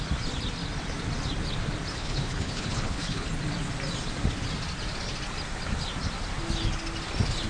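Small birds chirping on and off over a low outdoor background rumble. A faint steady tone sounds briefly twice near the end.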